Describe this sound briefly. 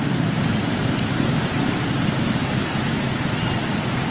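A steady low outdoor rumble with a few faint, brief high chirps.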